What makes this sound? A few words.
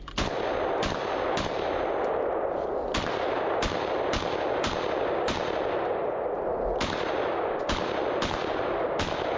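rifle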